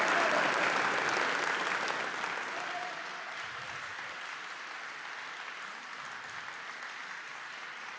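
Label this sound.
applause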